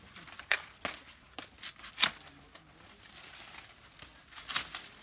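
Dry, dead banana leaves being torn and pulled off a banana plant by hand: a series of sharp crackling snaps and crinkles, the loudest about one and a half seconds in, with another cluster near the end.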